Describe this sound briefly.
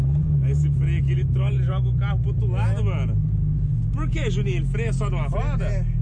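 Chevrolet Chevette's four-cylinder engine heard from inside the cabin while driving.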